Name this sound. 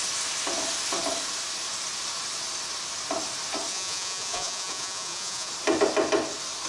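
frying pan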